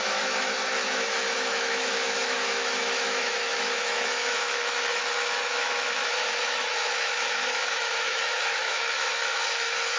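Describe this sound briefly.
Two cordless impact drivers, a RYOBI and a HART, running together and hammering long screws into a wooden board in a steady, loud rattle.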